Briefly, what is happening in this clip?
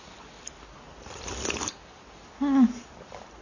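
Eating chicken broth with a small metal spoon.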